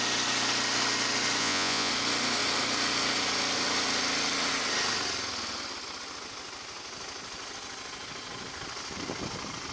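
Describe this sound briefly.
Motorcycle engine running on a slow ride through town, with road and wind noise.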